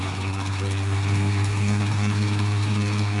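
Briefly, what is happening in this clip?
New Holland 3790 combine harvester running while cutting wheat.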